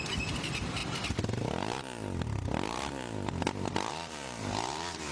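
CrossFire dirt bike engine running, then revved up and let back down about four times, roughly once a second.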